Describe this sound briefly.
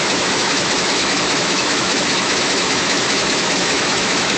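Web printing press running at speed: a loud, steady machine din with a couple of faint steady hums underneath.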